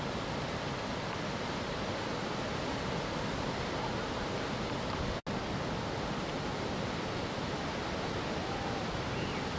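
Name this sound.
ocean surf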